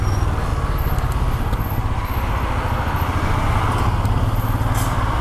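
Royal Enfield Scram 411's air-cooled single-cylinder engine running steadily at low speed in city traffic. Road and traffic noise from a coach bus alongside lies underneath.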